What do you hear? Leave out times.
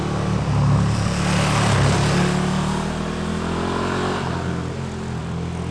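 Sport motorcycles riding past through bends one after another, their engines revving up and falling back with throttle and gear changes.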